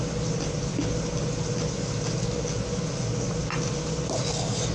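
A metal spoon clicking lightly against a ceramic bowl a few times as rice porridge is scooped and eaten, over a steady low hum.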